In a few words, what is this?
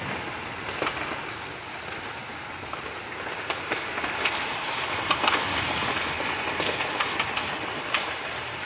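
rain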